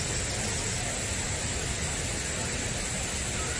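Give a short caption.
Steady background hum of distant road traffic, with a faint constant high-pitched tone over it.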